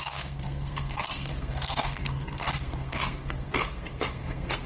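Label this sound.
chewing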